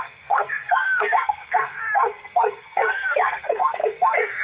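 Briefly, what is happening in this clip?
Overlapping rail calls from a combined bird-call recording of white-breasted waterhen, watercock and a tikusan crake.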